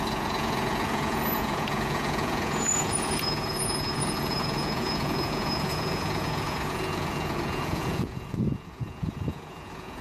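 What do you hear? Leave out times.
Scania N230UD double-decker bus pulling away from a stop.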